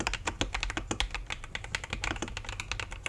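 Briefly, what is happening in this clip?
Fast, continuous typing on a Yunzii B68 65% mechanical keyboard with a plastic case and Coco switches.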